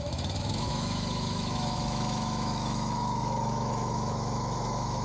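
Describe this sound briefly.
Truck-mounted forklift's engine running at idle.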